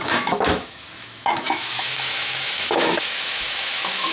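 A slotted spoon and metal pan lid clink a couple of times. About one and a half seconds in, a steady sizzle starts: chicken, cabbage, carrot and broccoli frying in the open pan. A single spoon stroke scrapes through the food about three seconds in.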